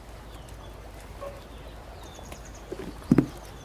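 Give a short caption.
Food sizzling steadily as it cooks.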